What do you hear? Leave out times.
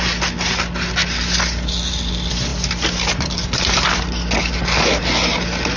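Scissors snipping through a sheet of paper in short, irregular cuts, with the paper rustling as it is turned and handled.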